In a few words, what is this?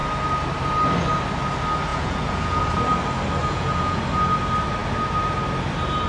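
forklift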